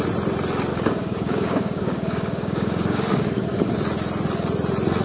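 Yamaha Ray ZR scooter's single-cylinder engine running steadily under way, with a rapid, even putter.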